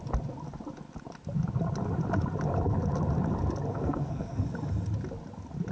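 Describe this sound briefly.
Underwater breathing of a scuba diver.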